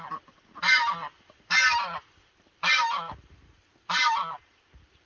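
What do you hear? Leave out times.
Domestic geese honking loudly over and over.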